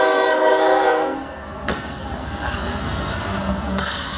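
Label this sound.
train horn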